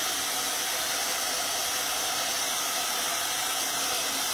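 Handheld blow dryer running steadily, a constant even hiss, blowing on freshly painted wood to dry the paint.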